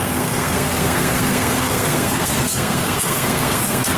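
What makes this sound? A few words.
spatula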